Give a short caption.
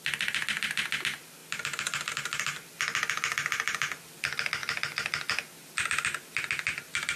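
Typing on a gasket-mounted 65% mechanical keyboard with lubed and filmed Durock POM Piano Black linear switches, PBT keycaps and an FR4 plate. Fast runs of keystrokes come in bursts.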